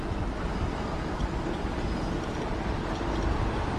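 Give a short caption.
City road traffic running close by: cars and buses in slow, heavy traffic, a steady mix of engine and tyre noise with brief higher tones and clicks here and there.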